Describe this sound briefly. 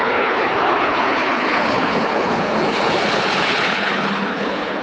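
Airbus A350-900 airliner's Rolls-Royce Trent XWB turbofan engines on final approach, passing low overhead.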